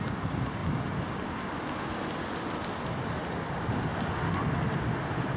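Wind buffeting the microphone over a steady outdoor background rumble, the gusts growing stronger near the end.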